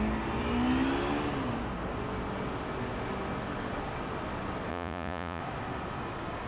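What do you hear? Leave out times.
Steady road traffic noise.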